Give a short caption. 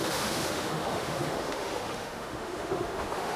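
Sea waves washing against the rocks of a jetty, a steady rushing noise, with wind buffeting the microphone.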